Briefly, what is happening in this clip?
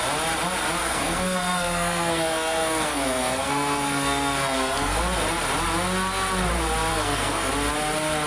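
Large band sawmill running continuously, a steady mechanical hum with a high hiss.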